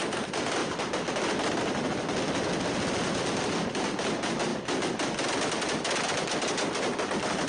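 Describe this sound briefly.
Long strings of firecrackers going off in one continuous, dense crackle of rapid bangs that does not let up.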